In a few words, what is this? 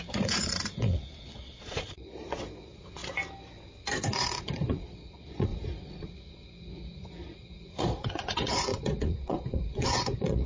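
ratchet wrench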